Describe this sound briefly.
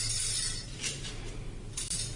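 Gold bangles clinking against each other and against the tray as they are picked up and handled.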